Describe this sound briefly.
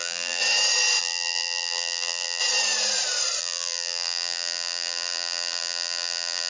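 Bosch PBD 40 drill press switched on with a click.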